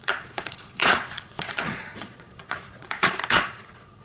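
Cardboard frame of a 3M Filtrete pleated HVAC air filter being torn apart by hand to free the filter material: irregular tearing and crackling, loudest about a second in and again after three seconds.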